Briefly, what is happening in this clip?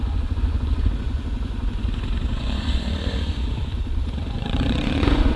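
Motorcycle engine running while riding.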